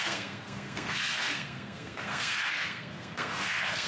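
Long-handled floor squeegee pushed in strokes across a wet concrete floor, moving water. There are four swishes about a second apart.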